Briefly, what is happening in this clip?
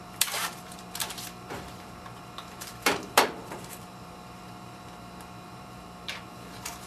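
Steady hum of a biosafety cabinet's blower, with scattered clicks and knocks of plastic lab ware being handled as a serological pipette is unwrapped and fitted to an electric pipette aid.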